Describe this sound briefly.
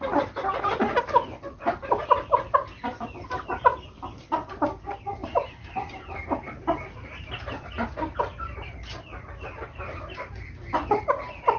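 Several chickens clucking softly and continuously while they eat, with many quick taps of beaks pecking feed from a wooden trough.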